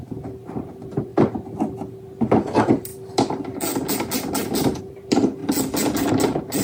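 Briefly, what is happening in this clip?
Small hand tools scratching and clicking against a motorcycle brake caliper as it is screwed back together. The sounds come as quiet, irregular scrapes and taps.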